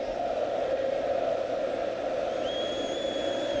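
Stadium crowd chanting and singing in unison, rising suddenly at the start and holding steady. Past the halfway point a single long, steady high-pitched whistle sounds over the crowd for over a second.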